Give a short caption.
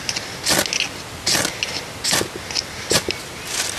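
Fire steel (ferrocerium rod) scraped with a striker to throw sparks onto dry tinder.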